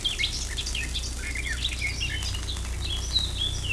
Soundscapes > Urban
Ligne Haute Tension 4 avions
Electric noise & hum of an overhead power line in the countryside; birds in the background. A plane passing. Le bourdonnement et le grésillement d'une ligne à haute tension, dans la campagne bourguignonne. Des oiseaux chantent dans le fond.
ambiance, ambience, birds, buzz, countryside, edf, electricite, electricity, field-recording, haute-tension, hum, noise, overhead-power-line, power, sizzling, voltage